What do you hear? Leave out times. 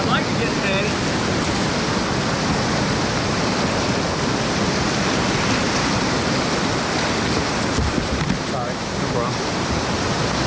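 Loud, steady rush of whitewater rapids heard close to the water from a kayak.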